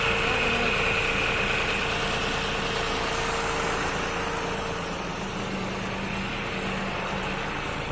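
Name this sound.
tractor engine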